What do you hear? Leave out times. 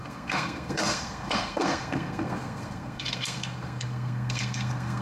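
Metal parts of a 2016 Camaro SS's front suspension clanking and knocking as the steering knuckle is fitted back onto the strut assembly: a few separate knocks.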